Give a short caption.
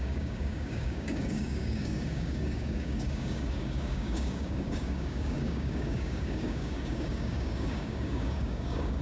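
Freight train cars rolling past: a steady rumble of wheels on rail.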